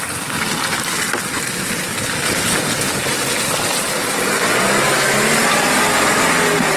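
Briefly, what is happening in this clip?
Land Rover Defender P300's 2.0-litre turbo four-cylinder petrol engine pulling the SUV through mud, its pitch rising as it revs, with scattered clicks and knocks from the tyres on the rutted track.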